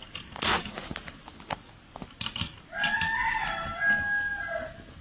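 Sharp clicks and taps of the stereo's sheet-metal chassis and screws being handled, the loudest about half a second in. A rooster crows once, for about two seconds, in the middle of it.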